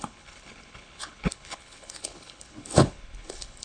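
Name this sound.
slime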